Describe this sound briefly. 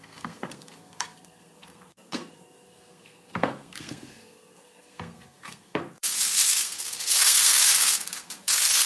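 A few light knocks of utensils.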